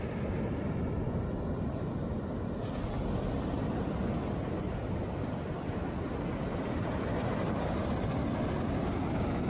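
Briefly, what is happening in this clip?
Ocean surf.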